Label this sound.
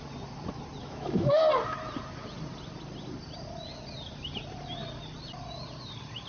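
animal call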